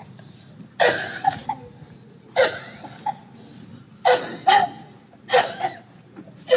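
A woman retching and vomiting, five short heaves about a second and a half apart.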